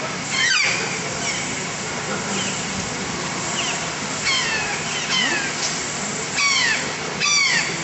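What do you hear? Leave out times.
Birds calling over and over in open woodland: short, sharp notes that sweep steeply downward, coming singly and in quick runs of two or three, over a faint steady hum.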